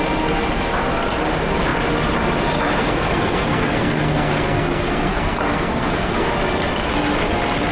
Wroclaw, train station, underpass
recording from an underpass at the main train station in Wroclaw. tourists, stallholders, buskers